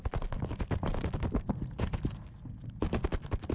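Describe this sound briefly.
Ducks' bills pecking and dabbling at feed pellets in a plastic bowl right at the microphone, knocking against the bowl and camera: loud, rapid clattering in bursts with short pauses between.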